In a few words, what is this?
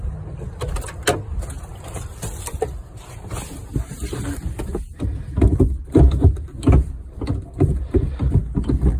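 gear shifter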